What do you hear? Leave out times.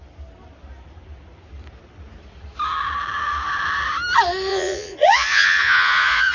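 A woman screaming in a possession trance.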